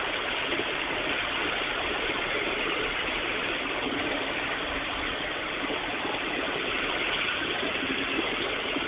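Steady running noise of a 5-inch gauge ride-on loco under power on an uphill grade: its chain-driven axles and wheels on the rails make an even rushing noise with no distinct knocks.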